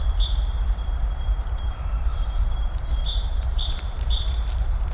(remote microphone: AOM5024/ IQAudio/ RasPi Zero/ LTE modem)